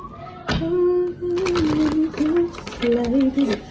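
A woman humming a tune in held, steady notes while handling a deck of tarot cards, with a sharp card snap about three-quarters of a second in and lighter card clicks after.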